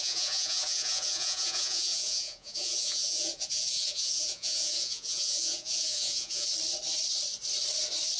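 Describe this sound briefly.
Soft pastel being rubbed across paper in fast back-and-forth strokes, a steady scratchy hiss broken by a few short pauses.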